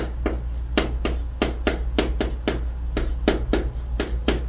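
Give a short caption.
A stick of chalk writing on a chalkboard.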